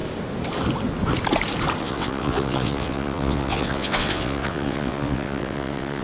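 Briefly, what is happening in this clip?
Wind noise on the microphone over moving river water, with short splashes and clicks as a hooked bass is reeled in and thrashes at the surface.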